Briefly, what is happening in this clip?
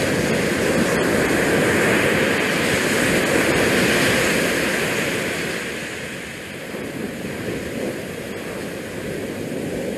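Wind rushing over the camera's microphone on an open ship deck at sea, swelling and easing in gusts.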